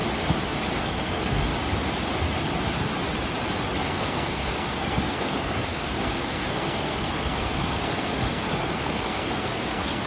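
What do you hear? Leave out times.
Waterfall pouring off a rock overhang at close range: a loud, steady rush of falling water.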